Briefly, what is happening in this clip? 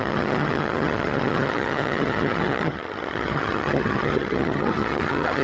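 Ocean surf breaking and washing through the shallows, mixed with wind buffeting the microphone.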